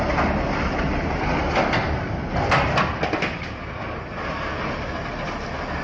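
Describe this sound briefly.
Steel ship hulls grinding and scraping together in a collision.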